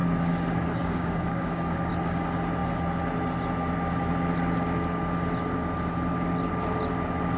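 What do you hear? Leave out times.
The two-stroke EMD 645 V8 diesel engine of a DBR-class locomotive running steadily.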